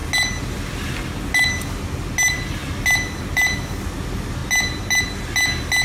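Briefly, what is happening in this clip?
DP-K7 GSM alarm panel's touch keypad giving a short high-pitched beep for each key pressed as a phone number is entered, eleven beeps at an uneven tapping pace.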